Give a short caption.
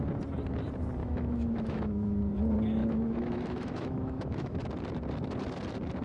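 Ferrari F430's 4.3-litre V8 engine driving under way, heard from inside the open-top cabin.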